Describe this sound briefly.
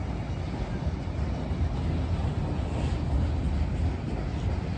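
Freight train of autorack cars rolling past: a steady low rumble of steel wheels on rail, with a few faint clicks.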